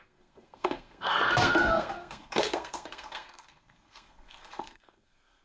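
A sharp thump, then a loud crashing clatter lasting about a second, another knock and softer thuds and rustling: a man dropping onto the floor and scuffling about.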